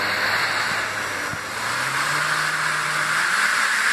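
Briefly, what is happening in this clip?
Homemade electric ducted fan, doubled computer-fan blades driven by a brushed 12T motor from a Traxxas Bandit, run up from a servo tester.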